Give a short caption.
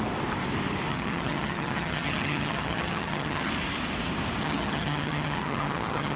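Trams running on street track.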